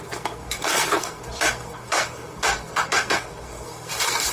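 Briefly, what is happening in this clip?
Rummaging through a refrigerator and freezer.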